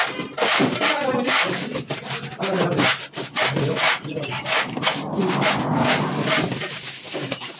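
Hand float rubbed in repeated scraping strokes across fresh cement-and-sand plaster on a ceiling, floating the coat smooth.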